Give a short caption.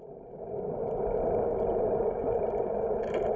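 Muffled, steady underwater rushing noise picked up by a submerged camera, with a faint hum and a few sharp clicks.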